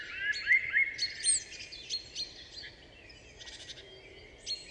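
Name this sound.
bird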